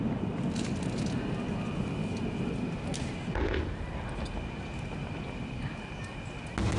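Aerial firework shells bursting: two loud booms, about three and a half seconds in and again near the end, each trailing off in a short rumble, with a few faint crackles over steady background noise.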